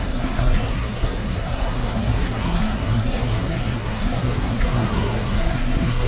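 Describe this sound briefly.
John Deere tractor engine running while the tractor drives, heard from inside the cab, with scattered rattling clicks.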